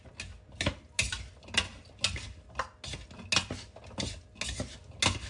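Wooden spoon and silicone spatula tossing a bean salad in a large ceramic bowl: irregular knocks and scrapes of the utensils against the bowl, about two a second.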